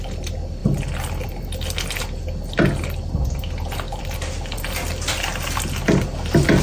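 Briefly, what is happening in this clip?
Spatula stirring thick cheese sauce through elbow macaroni in a ceramic casserole dish: faint wet squelching.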